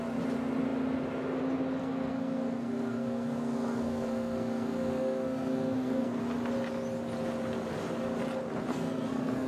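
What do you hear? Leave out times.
Volvo tracked material handler working a sorting grapple.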